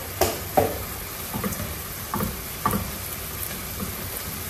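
Burger patties sizzling faintly in a greased frying pan, with scattered clicks and taps as the patties are smashed down.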